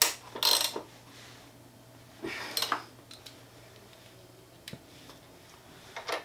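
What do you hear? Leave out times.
Socket ratchet wrench clicking in short spells as bolts are tightened.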